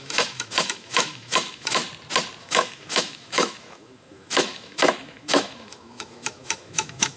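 Hammer driving a nail through a wooden brace into a wooden pole: steady blows about two and a half a second, a pause of about a second, three more blows, then lighter, quicker taps near the end.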